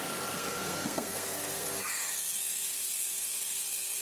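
CNC router running a chamfering pass on sheet aluminium, with its vacuum hold-down pump and dust extractor making a steady loud hiss. About two seconds in the sound changes abruptly and a high steady whine comes in.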